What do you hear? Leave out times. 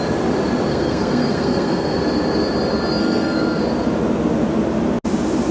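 CapeFLYER passenger train coaches rolling along a station platform.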